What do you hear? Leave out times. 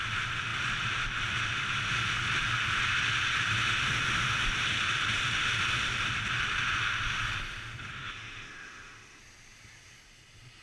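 Skis sliding and scraping over snow on a downhill run, with wind rumbling on the microphone. The hiss grows louder.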